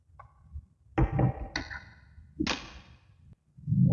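Tiny magnetic balls clacking against each other as a magnet-ball plate is lifted and set onto a magnet-ball structure. A faint tick comes first, then three sharp clacks just after a second in, and another with a short ring near three seconds.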